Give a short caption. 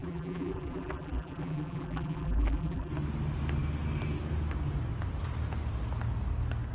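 Road traffic.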